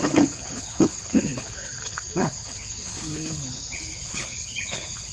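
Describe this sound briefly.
Steady high-pitched drone of insects.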